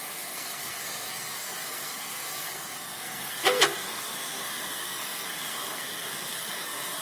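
Afinia 3D printer running: a steady whir of its fan and stepper motors with faint whining tones. A short, louder sound comes about three and a half seconds in.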